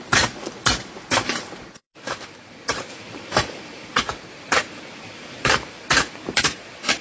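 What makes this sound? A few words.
hoe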